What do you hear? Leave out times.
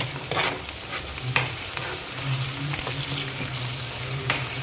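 Chopped onions and green chillies sizzling in hot oil in a kadai, a steady frying hiss, with a spatula stirring and scraping against the pan several times.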